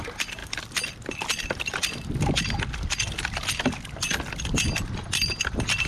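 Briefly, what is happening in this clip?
A hand-held pronged scraper raking and knocking against barnacles and mussels on a piling, a rapid, irregular run of sharp scrapes, cracks and clinks of shell. Scraping the shells loose is the chum method known as ringing the dinner bell, which brings sheepshead in to feed.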